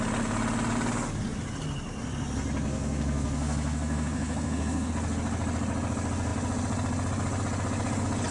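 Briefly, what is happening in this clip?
A large truck's diesel engine running under way, heard from inside the cab.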